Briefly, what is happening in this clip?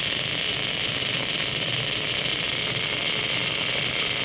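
MIG welding arc crackling and sizzling steadily as a bead is run on steel.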